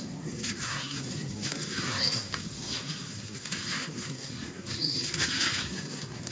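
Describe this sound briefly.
Hands squeezing and crumbling clumps of dry red dirt: irregular gritty crunching and trickling grains.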